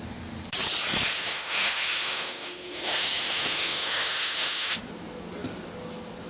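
Compressed-air blow gun on a shop air hose, hissing loudly for about four seconds, starting suddenly about a second in and cutting off suddenly.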